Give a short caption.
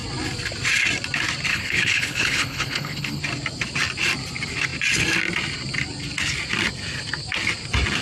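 Steady high insect chirring, with scattered sharp clicks and knocks throughout.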